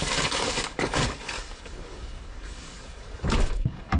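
A paper bag rustling and crinkling as it is handled, then after a quieter stretch two loud thumps about half a second apart near the end, the first the loudest.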